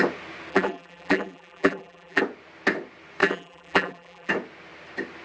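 Hand hammer striking red-hot 1/4-inch steel round bar on an anvil, a steady blow about every half second, about ten in all. Several blows leave a brief high metallic ring.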